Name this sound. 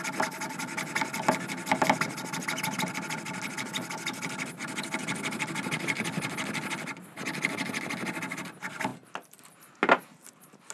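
hacksaw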